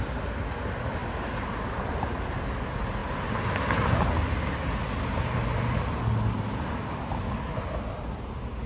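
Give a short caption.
Road traffic on a multi-lane street: cars passing one after another, the tyre and engine noise swelling and fading as each goes by, over a steady background of traffic.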